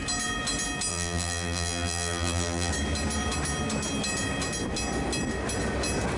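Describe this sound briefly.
A grade-crossing warning bell rings in rapid, even strokes while an EMD GP18 diesel locomotive approaches on the track.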